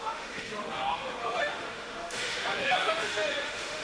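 Indistinct chatter of several people in a large hall, away from the microphone. It grows louder and noisier about halfway through.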